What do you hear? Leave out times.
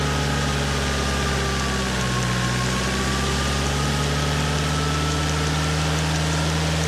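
Engine running at steady revs while barley is augered into a road-train trailer.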